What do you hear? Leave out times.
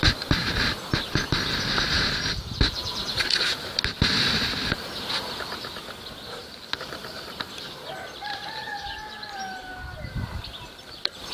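Outdoor ambience of rustling and crackling clicks in bursts, over a high steady chirring that fades in and out.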